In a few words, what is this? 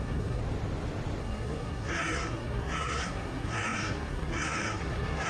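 bird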